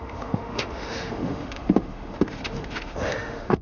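A person climbing into the driver's seat of a Honda Jazz: scattered clicks, knocks and rustling over outdoor background noise. Near the end, a single sharp thud of the car door shutting, after which the outside noise drops away.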